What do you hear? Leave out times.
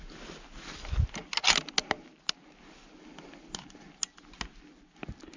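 Footsteps of a person walking through forest undergrowth.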